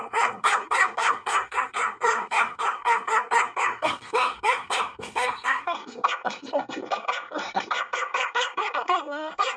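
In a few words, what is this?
dog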